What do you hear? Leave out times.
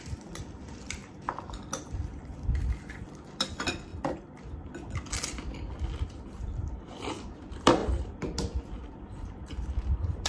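Plates, bowls and tableware clinking and clattering on a table while golgappas (pani puri) are eaten: scattered sharp clinks and taps, with low bumps in between.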